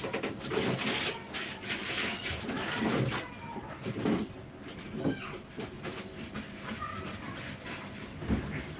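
Kitchen handling noises: rustling and clatter as bread and paper are handled at a contact grill, with a sharp knock about halfway through and a softer one near the end.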